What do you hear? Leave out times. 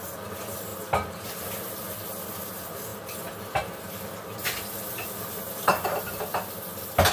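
Utensils and dishes clinking and clattering now and then over a steady hiss.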